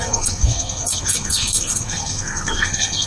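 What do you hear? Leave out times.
Birds chirping over a steady, high, fast-pulsing insect trill, with a few light knocks.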